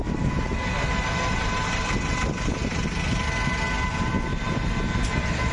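Busy street traffic heard on the move, with heavy rumble and a steady high whine held through most of it that fades near the end.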